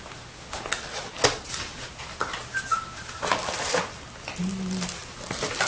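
Cardboard box being opened by hand: the top flap pulled open and the box handled, giving a string of light clicks, scrapes and rustles with a couple of brief squeaks.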